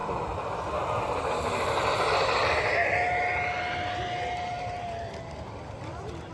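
A LEGO model freight train rolling past close by on plastic track, the rattle of its wheels and cars building to a peak about three seconds in and then fading away. A thin steady tone sounds briefly at the start and again just after the peak.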